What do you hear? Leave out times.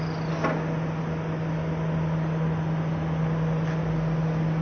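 A steady low-pitched hum.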